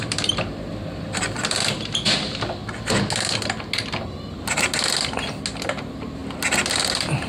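Ignition spark snapping from the coil lead to the engine of a Suzuki Smash 110 in several short bursts of rapid clicks, about every one and a half seconds, as the engine is turned over. The coil is firing, so the rewired ignition circuit is connected correctly.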